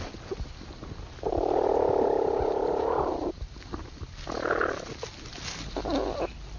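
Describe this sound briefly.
Platypus young suckling from their mother inside the nesting burrow, heard through a microphone in the chamber. There are several harsh, noisy bursts.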